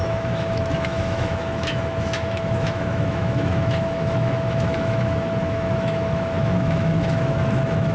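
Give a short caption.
Diesel railcar running along the track, heard from the driver's cab: a steady low drone of engine and wheels with a few scattered clicks, and a constant whining tone over it.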